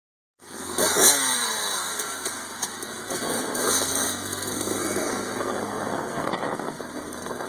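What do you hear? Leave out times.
Small dirt bike engine revving up and down while ridden, its pitch rising and stepping with throttle and gear changes.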